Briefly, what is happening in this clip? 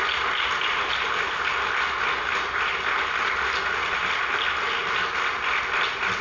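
Audience applauding.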